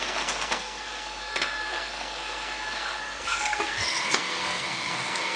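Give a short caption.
Dreame T20 cordless stick vacuum running.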